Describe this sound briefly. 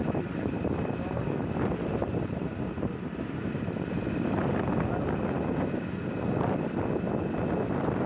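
Wind on the microphone of a handheld phone on a moving motorcycle, with the motorcycle's engine and road noise underneath. Loud and steady.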